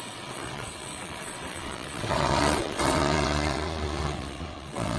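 John Deere tractor's diesel engine revving hard under heavy load as its rear tyres dig through deep loose sand. The engine note grows much louder a little over two seconds in, dips briefly twice and surges again.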